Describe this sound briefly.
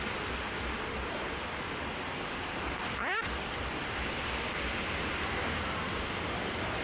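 Heavy rain falling onto a flooded street: a steady, even hiss.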